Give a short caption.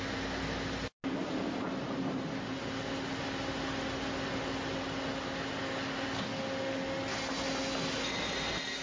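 KOTEC Newrun 7 CNC beam drilling machine running while it works a steel H-beam: a steady motor hum with a constant mid-pitched tone and hiss.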